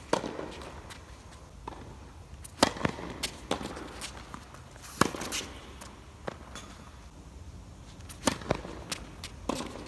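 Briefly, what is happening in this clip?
Tennis rally on an outdoor hard court.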